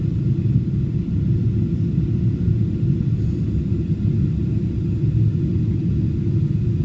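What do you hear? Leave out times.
Jet airliner cabin noise in flight on the approach to landing: a steady low rumble of engines and airflow heard from inside the cabin, with a faint steady whine above it.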